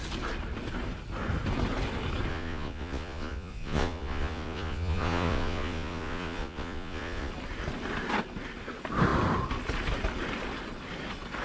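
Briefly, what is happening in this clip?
Pivot Firebird enduro mountain bike riding a dirt trail: tyres rolling and crunching over the ground, the frame and drivetrain rattling.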